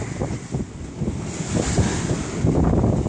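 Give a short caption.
Wind buffeting the microphone in uneven gusts over the rush of water past the hull of a 42 ft Endeavour sailboat heeled under sail.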